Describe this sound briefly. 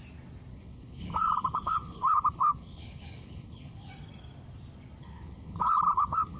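Zebra dove cooing.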